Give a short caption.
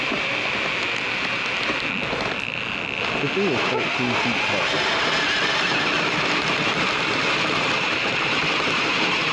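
Cordless drill spinning a bi-metal hole saw through the aluminum wall of a trailer, a steady grinding cut with a thin high whine.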